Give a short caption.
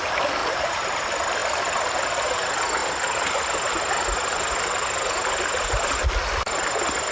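Steady rush of flowing stream water.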